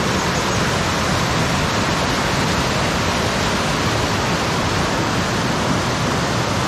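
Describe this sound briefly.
Fast-flowing river white water rushing steadily and loudly.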